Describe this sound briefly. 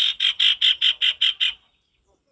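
Common iora singing: a quick run of about ten down-slurred whistles.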